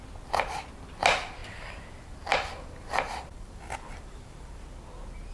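Kitchen knife chopping a red onion on a cutting board: six sharp knocks of the blade on the board, spaced unevenly about two thirds of a second apart, then the chopping stops about four seconds in.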